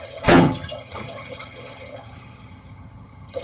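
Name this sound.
door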